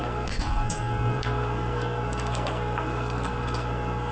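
Diagonal cutters snipping off a protruding metal welding staple with one sharp, loud snap about half a second in, followed by a few light clicks.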